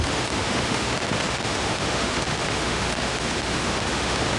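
Steady hiss with scattered faint clicks and crackles: the surface noise of an old film soundtrack between lines of narration.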